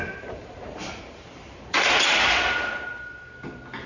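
Loaded barbell set down onto the steel J-hooks of a power rack about two seconds in: a sharp metal clank that fades over about a second, leaving a thin, steady metallic ring.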